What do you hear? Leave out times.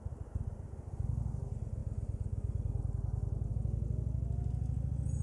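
A 2014 Indian Chief Vintage's Thunder Stroke 111 V-twin engine chugging at low speed through a turn.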